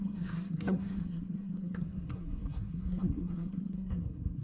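Boat's outboard motor running with a steady low drone, with wind on the microphone. A short falling sound about a second in is the loudest moment.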